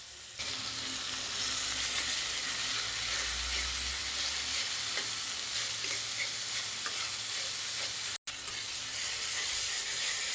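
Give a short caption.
Cubed potatoes, eggplant and green chillies frying in hot oil and spice paste in a wok, with a steady sizzle and the scrape of a spatula stirring them.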